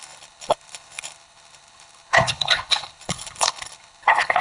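Light, irregular plastic clicks and taps of a Littlest Pet Shop figure being hopped over a plastic toy house, starting about halfway through after near silence.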